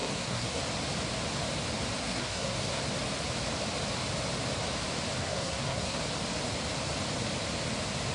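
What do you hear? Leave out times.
Waterfall water rushing steadily over rock tiers as an unbroken wash of noise.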